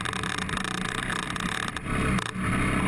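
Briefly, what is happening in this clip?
KTM trail bike engine running on a dirt forest track, heard on board, its revs rising and falling as the throttle is opened and closed.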